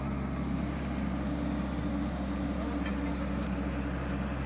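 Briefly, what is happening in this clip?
Diesel engine of a Komatsu hydraulic excavator running steadily, an even low drone.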